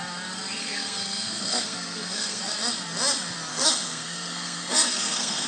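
Radio-controlled model car motor blipping its throttle, four quick rising-and-falling revs about a second apart over a steady low drone.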